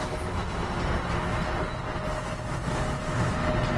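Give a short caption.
NJ Transit electric train with multilevel cars passing.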